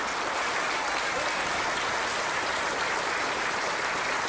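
A large crowd applauding, clapping steadily, with a faint cheer about one and a half seconds in.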